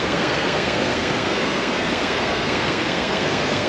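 Steady rushing of a river and the small waterfall (weir) that pours into it, an even wash of water noise with no breaks.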